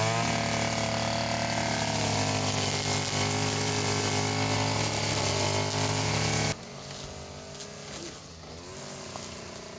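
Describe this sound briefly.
Gas-powered brush cutter running at high revs, its engine pitch rising and dipping as the blade bites into tall grass and weeds.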